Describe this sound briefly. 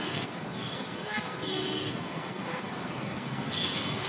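Steady roadside traffic noise with vehicle horns tooting several times in short bursts.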